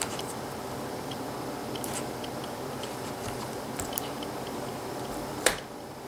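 Handling noise from a laptop LCD panel and its ribbon cable being lifted and laid down: scattered small clicks and taps of plastic and metal, with one sharper click about five seconds in, over a faint steady hum.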